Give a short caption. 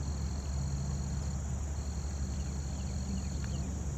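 Insect chorus of crickets trilling steadily. A high, even trill stops and restarts several times over a continuous higher buzz.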